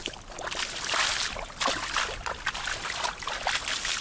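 Splashing and sloshing in shallow muddy water as a person wades and gropes in it by hand, in irregular splashes.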